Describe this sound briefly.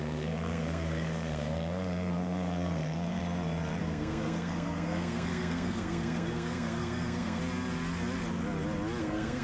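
2017 KTM 250 EXC two-stroke enduro bike engine at racing speed, close to the camera.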